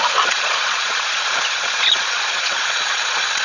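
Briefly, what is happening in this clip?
Spoon and hands working a wet ground-meat and cabbage mixture in a stainless steel bowl: soft scraping and squishing with scattered light clicks of the spoon against the bowl, over a steady hiss.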